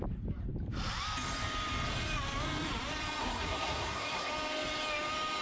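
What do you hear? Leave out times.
Wind buffeting the microphone.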